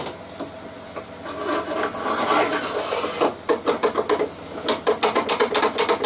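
Aluminium mitre gauge bar worked back and forth in the mitre slot of a DeWalt DW745 table saw's top: first a scraping slide, then rapid rattling clicks. The rattle is the sign of the bar's play in the slot, about a millimetre either side.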